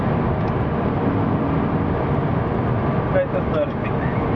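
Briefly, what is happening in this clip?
Bus engine and road noise heard from inside the cab while driving at a steady pace, with a low hum that comes and goes.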